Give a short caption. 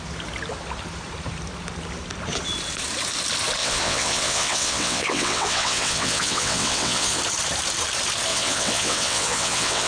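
Kayak paddle dripping and splashing, with light knocks.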